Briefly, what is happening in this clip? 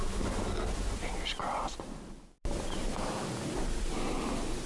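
A person whispering in short, broken phrases.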